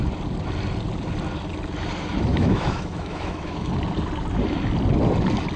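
Low, uneven rumble of wind on the microphone and choppy water against a small boat, swelling briefly about two and a half seconds in and again near the end.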